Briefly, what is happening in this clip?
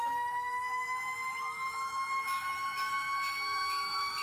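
Several emergency-vehicle sirens sounding together.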